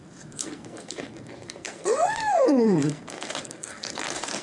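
Crinkling of an Old Dutch potato chip bag as it is handled, in short scattered crackles. About two seconds in, a brief vocal sound rises and falls in pitch over about a second.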